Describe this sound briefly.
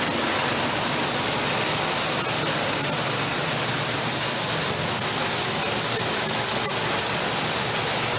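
Engine-driven pulse thresher running steadily while threshing beans, a loud, even rushing noise from the small engine and the threshing drum.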